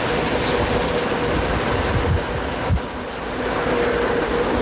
Sound effects > Vehicles
tram passing by medium speed
Tram passing by in a busy urban environment at a steady medium speed. Recorded from an elevated position near the tram tracks, using the default device microphone of a Samsung Galaxy S20+. TRAM: ForCity Smart Artic X34
tram, transport, urban